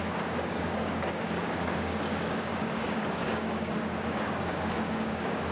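Heavy Hitachi demolition excavators running steadily, a constant low diesel hum under a wide, even rushing hiss, with a few faint knocks from the work.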